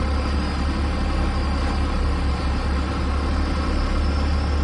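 A towboat's engine running steadily under power as it maneuvers, heard from the open wheelhouse. It is a constant deep drone with a hiss of wind and water over it.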